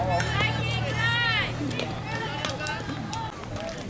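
Players and spectators shouting and calling out at a softball game, with several overlapping shouted calls, one long one about halfway through. A low steady hum sits under them and stops shortly before the end, and a few sharp clicks cut through.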